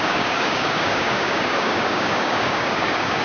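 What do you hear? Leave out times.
Sea surf washing up on the shore, a steady rushing wash, with wind buffeting the microphone.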